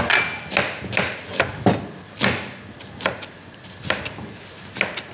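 Irregular sharp knocks and clicks of kitchen utensils, several a second at first and thinning out later.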